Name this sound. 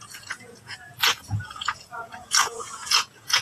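eating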